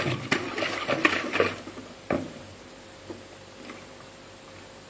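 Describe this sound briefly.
Wire balloon whisk beating a runny egg batter in a plastic bowl: fast rattling clicks of the wires against the bowl with liquid sloshing.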